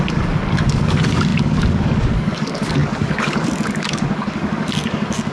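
Water lapping and trickling against the hull of a small outrigger canoe, with scattered short clicks and splashes over a low, fast pulsing hum.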